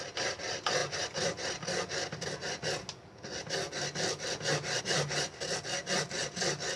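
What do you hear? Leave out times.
Peeled cassava root grated by hand on a board grater.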